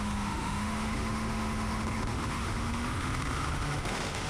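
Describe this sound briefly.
Onboard sound of a GWS Tiger Moth 400 electric RC model biplane in flight: the motor and propeller hum over heavy wind rush on the microphone, the pitch stepping up and down as the throttle changes.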